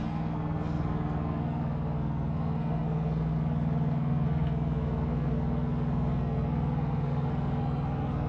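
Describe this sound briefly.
A truck engine idling steadily with an even, low hum.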